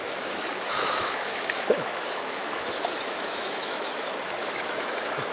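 Shallow, fast mountain stream running over gravel: a steady rush of flowing water, with a brief knock about two seconds in.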